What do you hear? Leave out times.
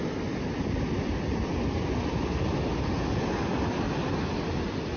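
Ocean surf breaking and washing up the beach, with wind buffeting the microphone.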